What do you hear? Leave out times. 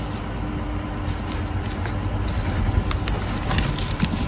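Cardboard box and its plastic wrapping and tape being pulled open and handled: irregular crackling, rustling and scraping, with a sharp crack or snap now and then.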